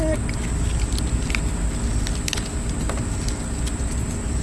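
Light rustling and scattered clicks of a fishing rod blank and its plastic wrapping being handled. One sharper click comes about two seconds in.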